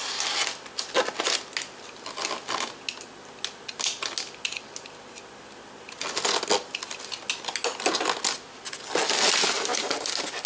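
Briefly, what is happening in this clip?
Expanded-polystyrene foam shipping box being handled and opened: foam parts rubbing, scraping and knocking in irregular bursts as the lid is worked off.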